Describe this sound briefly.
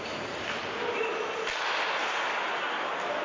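Live ice hockey in an indoor rink: shouted calls from players and spectators ring out in the hall over a steady hiss of skates on ice.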